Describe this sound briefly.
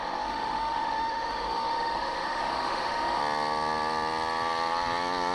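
Small engine of a motorized bicycle under way.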